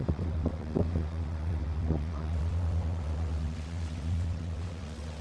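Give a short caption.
Boat engine running with a steady low drone, heard from on board.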